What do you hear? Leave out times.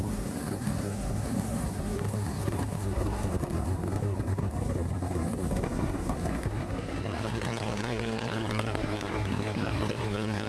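DJI Phantom quadcopter's motors and propellers whirring steadily as it hovers and flies, with a whine of several tones that shifts in pitch as it manoeuvres, and wind noise on the microphone.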